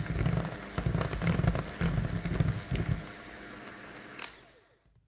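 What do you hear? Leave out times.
Electric hand mixer running, its two wire beaters creaming butter and powdered sugar in a glass bowl, a steady motor hum with irregular low thuds.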